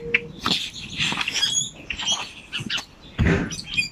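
Small birds chirping in short high calls, over the crinkly rustle of a picture book's paper page being turned.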